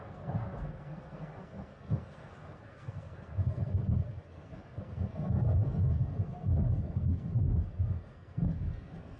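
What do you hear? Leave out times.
Rain falling steadily.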